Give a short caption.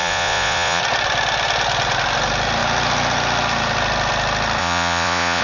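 Ural sidecar motorcycle's air-cooled flat-twin engine running steadily at low road speed.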